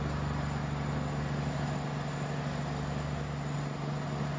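Ship's engine running close by: a loud, steady, noisy drone with a constant low hum.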